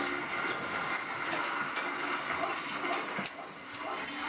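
A steady hiss, with a few sharp knocks on metal from a person in firefighter's gear crawling through a steel-mesh cage tunnel. The loudest knock comes about three and a half seconds in.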